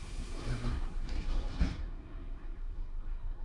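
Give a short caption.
Sliding doors of a Tobu 9000 series commuter car closing at a station stop.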